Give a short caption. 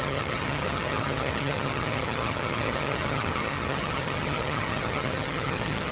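Heavy rain falling steadily on a corrugated sheet roof and the yard around it, an even hiss.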